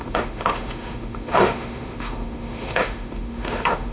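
New engine air filter being wiggled into the plastic air box of a Chevy Cruze: five short plastic knocks and clicks as the filter frame bumps against the housing, the loudest about one and a half seconds in. The brand-new filter is a tight fit.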